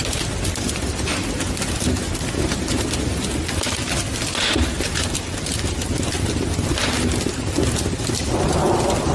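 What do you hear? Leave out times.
Wood fire crackling steadily with frequent sharp pops.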